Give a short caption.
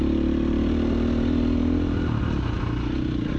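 KTM enduro dirt bike engine running on a trail ride, its pitch rising and falling as the throttle is opened and closed.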